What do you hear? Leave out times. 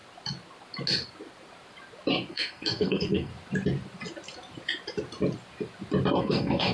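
Small scattered clicks and taps of hands handling laptop parts and screws during reassembly.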